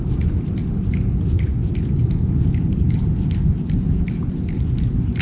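Outdoor ambience: a steady low rumble with many faint, irregular ticks scattered throughout, several a second.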